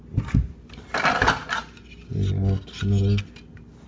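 Circuit boards fitted with aluminium heat sinks being handled and knocked together: a few sharp clicks, then a burst of metallic clattering about a second in.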